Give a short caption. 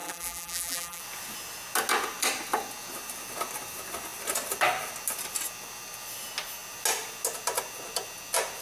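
A screwdriver working the screws of a sheet-metal capacitor cover on a single-phase electric motor: irregular sharp metallic clicks and ticks, often several close together.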